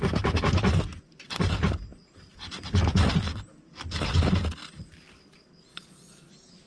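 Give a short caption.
Four rough scraping strokes, one long and three shorter, as a fire starter is struck into shredded bark tinder in a campfire stand until the tinder catches.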